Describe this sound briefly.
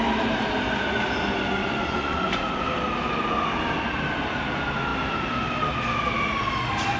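Alstom Dubai Metro train pulling into an elevated station: its rolling rumble grows louder as it approaches, and an electric motor whine falls steadily in pitch as the train slows.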